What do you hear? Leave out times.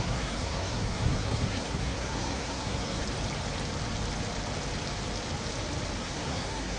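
Fountain jets splashing steadily into the water of a stone basin, a constant rain-like hiss of falling water.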